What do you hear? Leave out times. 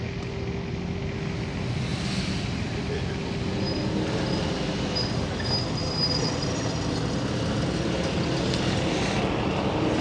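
A car's engine passing close by.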